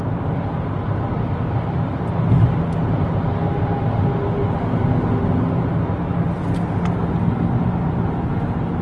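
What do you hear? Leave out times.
Steady road and engine noise of a car cruising at freeway speed, heard from inside the cabin, with a low rumble.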